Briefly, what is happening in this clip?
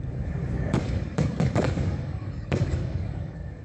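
Aerial firework shells bursting overhead: about eight sharp bangs at uneven intervals, some in quick pairs and threes.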